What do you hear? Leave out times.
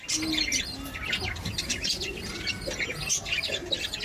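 Hands handling sweets: candy-coated chocolate beans and a plastic Kinder Joy egg.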